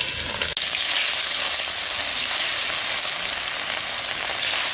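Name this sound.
frying fish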